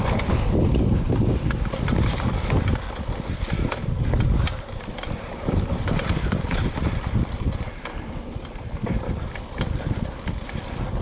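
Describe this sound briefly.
Mountain bike being ridden along dirt singletrack: tyres on dirt and the bike rattling and clicking over bumps.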